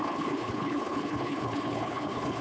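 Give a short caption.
Drill press running steadily while its twist bit bores holes through a brass guard piece.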